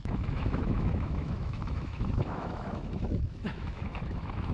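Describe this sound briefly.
E-mountain bike riding fast down a dirt trail: tyres rumbling over the ground, chain and frame rattling with many small knocks, and wind rushing on the microphone.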